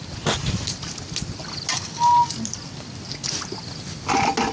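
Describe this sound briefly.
A person wading through a shallow muddy ditch with a plastic bucket and a wooden stick: footsteps in mud and scattered knocks and clicks.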